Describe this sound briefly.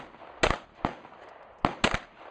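Pistol shots fired in a timed IDPA course of fire.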